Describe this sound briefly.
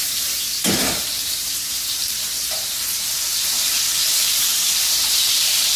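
Salmon fillets searing in hot oil in a skillet.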